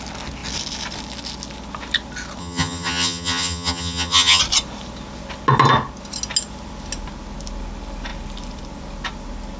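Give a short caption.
Kitchen handling sounds: scattered light knocks and scrapes of a knife, utensils and food on a wooden cutting board and wooden plate.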